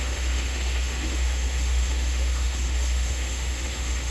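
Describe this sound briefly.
Water running and trickling steadily into a koi pond, with a low rumble underneath.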